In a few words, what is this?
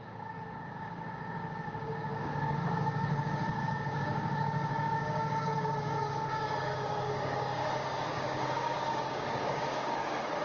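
freight train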